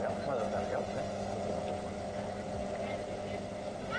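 A steady low hum throughout, with faint voices in the first second.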